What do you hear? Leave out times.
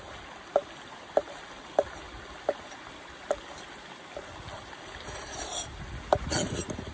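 Large kitchen knife chopping cheese on a wooden cutting board.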